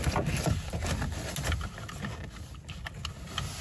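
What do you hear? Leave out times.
Scattered plastic clicks and knocks as a power-window master switch and its door wiring connector are handled and plugged in, over low, uneven handling rumble.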